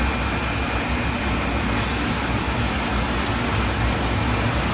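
Steady low machine hum, with a few faint clicks and one sharp tick about three and a half seconds in, as a hex key is worked on the small screws of the sputtering target retainer to loosen them.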